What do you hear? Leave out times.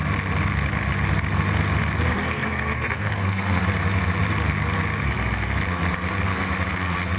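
Brushless motors and propellers of a homemade quadcopter, heard from a camera on its frame.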